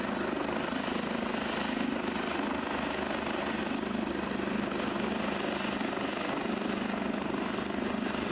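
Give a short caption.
Eurocopter EC145 medical helicopter running steadily on the ground with its main rotor turning, a loud, even engine and rotor noise.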